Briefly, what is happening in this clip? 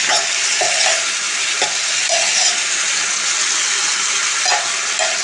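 Chopped radish and radish greens frying in oil in a pan with a steady sizzle.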